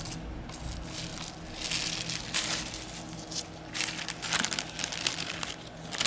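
Plastic cling wrap and a zip-top plastic bag crinkling as gloved hands handle them, in several short, irregular spells.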